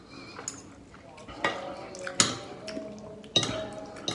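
Metal spoon and fork clinking and scraping against a ceramic plate while food is cut and scooped, about five sharp clinks, the loudest near the middle.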